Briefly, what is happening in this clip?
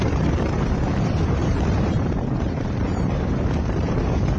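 Wind buffeting the microphone: a loud, steady rushing noise with no pauses.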